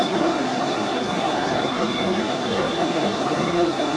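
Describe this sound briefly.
Metal lathe running steadily as an 8 mm die cuts a thread on a steel shaft.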